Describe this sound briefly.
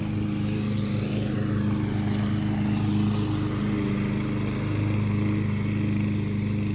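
Small petrol engines of a walk-behind lawn mower and a brush cutter running steadily under load while cutting grass.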